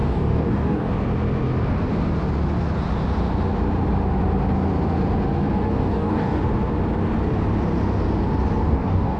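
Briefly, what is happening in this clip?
An electric go-kart at racing speed heard from on board: a motor whine that rises and falls with speed over steady rolling and wind noise.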